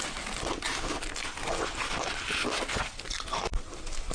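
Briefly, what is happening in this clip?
Close-miked crunching bites and chewing of matcha-powdered ice, a dense run of crisp crunches.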